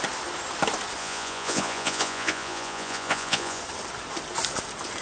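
Light patter of scattered raindrops over a soft steady hiss.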